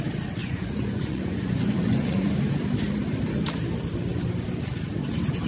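Steady low rumble of vehicle engines and traffic, with a few faint clicks.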